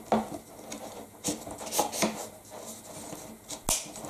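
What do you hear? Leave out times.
Shooting-stick poles being handled and fitted together on a wooden table: scraping and rubbing of the tube sections, broken by a handful of sharp clicks and knocks as parts snap into place or tap the tabletop.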